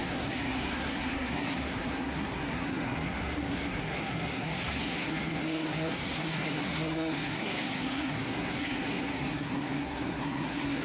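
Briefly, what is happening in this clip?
Steady engine hum holding one constant low pitch, with no change in speed.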